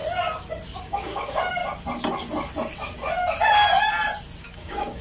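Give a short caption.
Chickens clucking and a rooster crowing, the calls coming in repeated runs with short pauses between.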